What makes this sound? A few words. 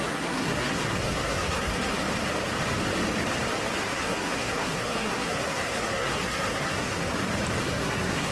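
running water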